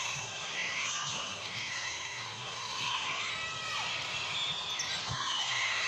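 Volleyball gym din: sneakers squeaking on the hardwood court, with ball thumps and players and spectators calling out in the background.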